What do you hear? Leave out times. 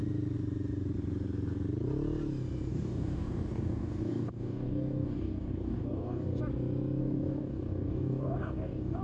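Quad bike engine running continuously as it is ridden, its pitch rising and falling with the throttle, with a few short, higher-pitched wavering sounds at several moments.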